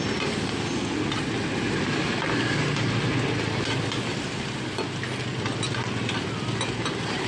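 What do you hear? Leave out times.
Bột chiên (rice-flour cake cubes) and eggs sizzling in oil on a large flat frying pan, with a metal spatula and ladle clinking and scraping against the pan in scattered sharp strokes.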